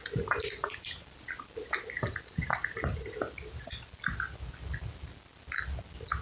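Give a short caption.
A cat lapping milk from a shallow bowl.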